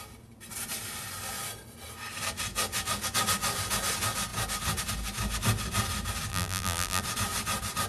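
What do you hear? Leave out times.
Coarse salt scoured around a cast iron skillet with a scrub sponge: a continuous gritty scraping in rapid strokes.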